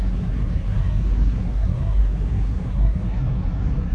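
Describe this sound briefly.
Sci-fi space station ambience: a deep, steady low rumble of machinery with a faint murmur of voices in the background.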